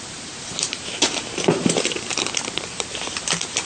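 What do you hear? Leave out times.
Hands rummaging through a pile of small novelty erasers.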